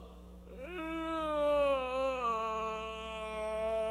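A man's voice drawing out one long, whiny groan, mimicking a sleepy child who does not want to be woken. It starts about a second in, slides down in pitch and then holds level.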